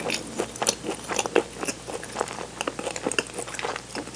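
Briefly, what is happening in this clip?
Close-miked biting and chewing of a chocolate-chunk bread with a crisp, flaky glazed crust: a run of small crackly crunches.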